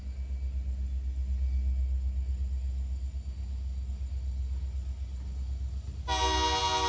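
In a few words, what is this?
train horn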